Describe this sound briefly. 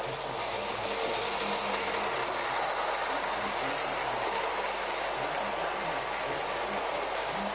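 HO-scale Trix model electric locomotives and their coaches running past on track.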